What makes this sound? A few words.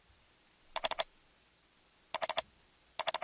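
computer mouse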